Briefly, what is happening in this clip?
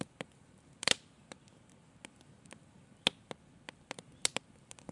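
Open fire crackling.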